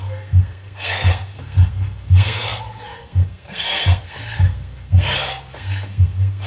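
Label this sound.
breathing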